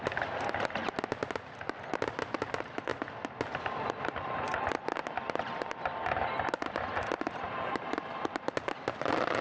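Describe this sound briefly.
Aerial fireworks display: a dense, continuous run of shell bursts, bangs and crackling pops, many overlapping with no break.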